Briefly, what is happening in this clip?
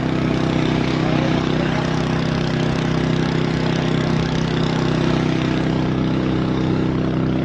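Vehicle engine running on the move.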